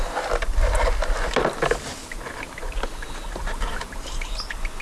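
Old oil pouring and splashing out of a Tuff Torq K46 hydrostatic transaxle into a plastic tub as the unit is tipped to drain. There is a sharp knock about one and a half seconds in, then scattered small ticks.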